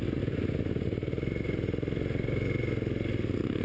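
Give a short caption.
Dirt bike engine running under way, heard close up from the bike itself, with water and mud splashing as it rides through a flooded trail.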